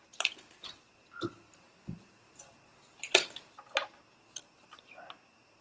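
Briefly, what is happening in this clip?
Playing cards handled on a glass tabletop: scattered light taps and clicks as cards are gathered and set down.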